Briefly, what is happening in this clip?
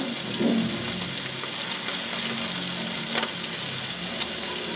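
Galunggong (round scad) frying in hot oil in a pan.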